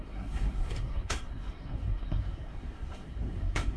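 A few faint, irregularly spaced clicks and taps over a low rumble: someone moving about and handling things off camera while searching for a fallen puzzle piece.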